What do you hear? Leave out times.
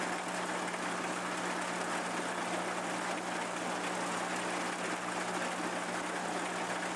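Farm machinery running steadily at close range: an engine with a constant low drone under a dense, unbroken mechanical clatter and hiss.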